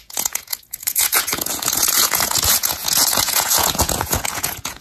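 Foil wrapper of an Upper Deck hockey card pack being torn open and crinkled: a dense run of quick crackles, after a few short bursts in the first second.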